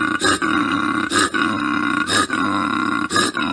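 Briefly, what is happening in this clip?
Koala bellowing.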